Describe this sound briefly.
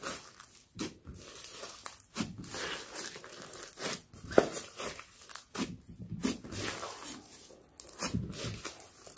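Foam-bead slime (floam) being squeezed, kneaded and stretched by hand.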